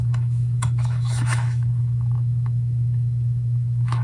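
Pages of a glossy album photobook turned by hand: a few soft paper rustles and brushes, clustered in the first second and a half and again near the end, over a steady low hum.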